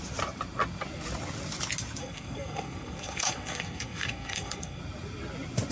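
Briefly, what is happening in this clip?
Dishes and utensils being handled: a scattered run of light clicks and clinks.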